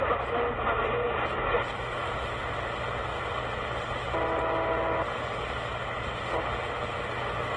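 Sangean ATS909x2 shortwave radio being tuned across the 16-metre band: steady static hiss from its speaker between stations, with a short chord of steady tones about halfway through as the dial passes a signal.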